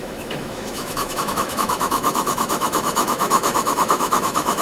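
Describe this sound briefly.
A pencil shading on drawing paper, heard up close.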